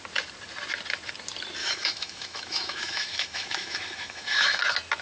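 Paperboard vacuum-tube carton being opened and the tube slid out by hand: soft rustling and scraping of the cardboard, with a sharp click about two seconds in and a louder flurry of rustling near the end.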